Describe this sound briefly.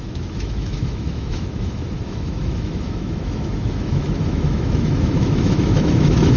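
Airbus A320 landing rollout heard from the cabin.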